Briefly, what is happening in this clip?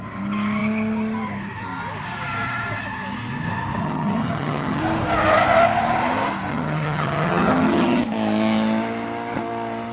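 Drift cars' engines revving up and down again and again as they slide through the corners, with the hiss and squeal of tyres spinning sideways.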